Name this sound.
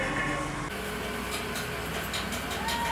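lathe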